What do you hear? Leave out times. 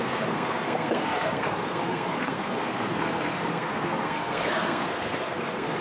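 Outdoor ambience.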